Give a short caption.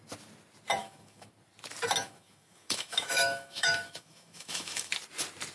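Scattered metallic clicks and clinks, a few ringing briefly.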